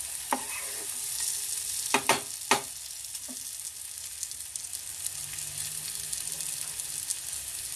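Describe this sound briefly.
Thick masala with paneer cubes and peas sizzling in a nonstick pan on a medium gas flame while a wooden spatula stirs and scrapes through it in short, uneven strokes.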